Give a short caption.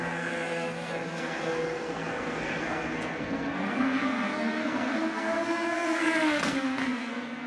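Race car engines on a street circuit, one car after another: each engine note rises as a car accelerates and drops as it brakes and passes, with several loud sharp pass-bys.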